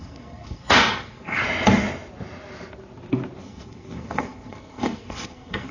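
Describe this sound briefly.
Screwdriver and hands knocking and clicking against the plastic dash panel and metal windshield bracket of an electric scooter while a bracket screw is being undone.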